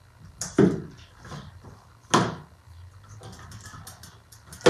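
Paint bottles being rummaged through in a storage box: three sharp knocks about a second and a half apart, with light clicks between.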